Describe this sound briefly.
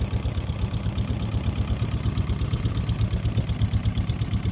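1956 Wickström AC inboard marine engine running steadily at low speed.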